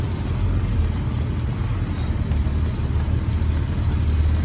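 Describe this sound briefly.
Diesel engine of a sugarcane-laden Mitsubishi Fuso truck running at low speed as it manoeuvres, a steady low rumble. Three short, sharp sounds cut through it.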